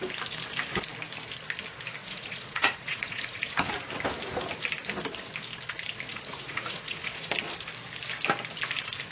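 Fish fillets deep-frying in a pot of hot oil, a steady sizzle full of fine crackles and pops, with a few sharper clicks and taps as the fillets are moved about with a metal slotted spoon.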